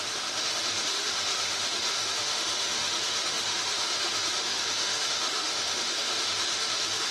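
Ghost box (spirit box) sweeping rapidly through radio stations: continuous loud, choppy radio static with a steady low hum.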